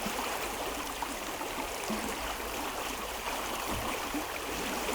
Mont-Saint-Guibert, Belgique - Orne river
Sounds of the Orne river, with waves because of the constant rain. A blackbird is fighting another one because it's the mating season.